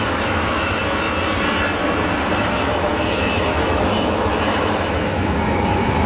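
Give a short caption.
Tupolev Tu-154M's three Soloviev D-30KU-154 turbofans running as the airliner taxis, a broad jet rumble with a high whine.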